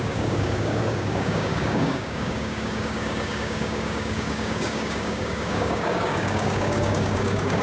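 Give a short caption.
Drum wood chipper running with a loud, steady machine drone.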